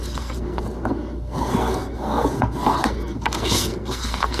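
Sheet of patterned paper being slid, turned and scored on a plastic explosion box punch board: dry rasping and rubbing strokes that come and go, with two sharp taps about midway.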